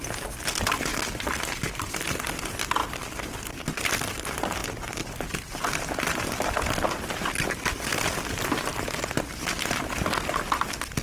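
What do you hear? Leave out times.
Blocks of gym chalk, plain and dyed, being crushed and crumbled in a dense, unbroken run of dry crunches and crackles, sped up to double speed.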